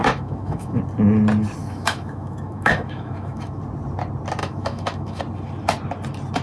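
Scattered plastic clicks and taps from handling a Canon EOS 80D camera body and its EF-S 10-18mm lens as the lens is fitted and twisted onto the mount.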